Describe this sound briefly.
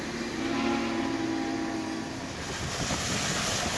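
Southern Pacific 4449, a GS-4 4-8-4 steam locomotive, and its train.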